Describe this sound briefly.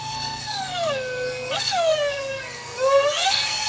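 Electric ducted fans of a Freewing Su-35S radio-controlled jet whining, the pitch rising and falling several times as the throttle is opened and closed through aerobatic manoeuvres.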